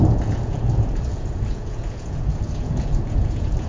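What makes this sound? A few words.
thunderstorm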